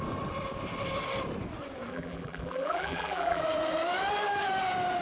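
HPR 135 Golddigger RC racing catamaran at full speed on twin brushless electric motors, giving a high motor-and-propeller whine over the rush of spray. The whine holds steady, dips in pitch about two seconds in, then rises again and wavers, louder from about three seconds in.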